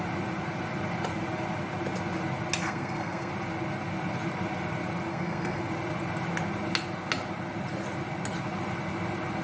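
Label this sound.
cooking pot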